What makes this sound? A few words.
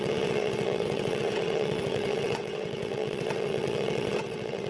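chainsaw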